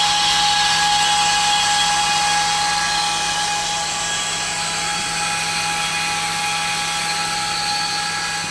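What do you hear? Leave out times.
Cooling fan on the amplifier's heatsink running at full speed.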